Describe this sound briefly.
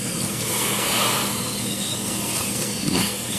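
Power sprayer's engine running steadily, with the hiss of insecticide spraying from a hose nozzle onto calamansi trees.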